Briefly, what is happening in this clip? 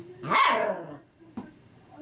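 Husky puppy barking at a cat in high, wavering yelps, demanding that it play.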